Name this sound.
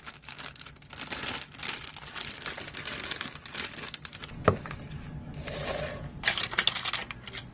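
ice in glass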